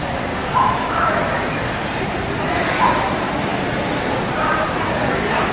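A dog giving several short yips and barks, the loudest about a second in and three seconds in, over a steady background of crowd chatter.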